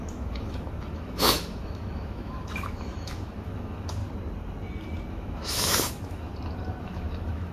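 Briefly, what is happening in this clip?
A person eating fried noodles with chopsticks.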